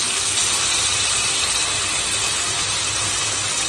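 Sliced onions and ginger paste sizzling in hot oil in an aluminium kadai, a steady, even hiss.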